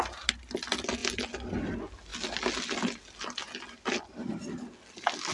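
Hands squeezing and crumbling reformed gym chalk dyed green, a run of soft crunches and dry powdery crackles that come in uneven bursts, thickest about a third of the way in and again near the end.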